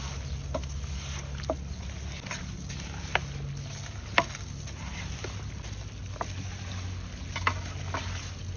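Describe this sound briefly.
A gloved hand squishing and turning raw mutton, onions and spice paste in a large aluminium pot: wet squelching with scattered sharp clicks.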